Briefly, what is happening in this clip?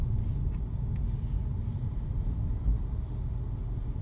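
Car cabin noise while driving slowly: a steady low rumble of engine and tyres.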